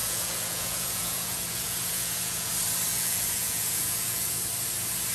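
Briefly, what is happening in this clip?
Pressure washer spraying a jet of water onto a carpeted minivan floor mat: a steady hiss of spray over an even low hum from the washer.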